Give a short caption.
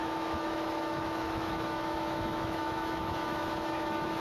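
Steady machinery hum aboard a ship, with a constant pitched drone over a noisy rush and wind on the microphone.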